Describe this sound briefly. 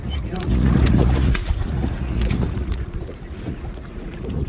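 Wind buffeting an open-air boat microphone.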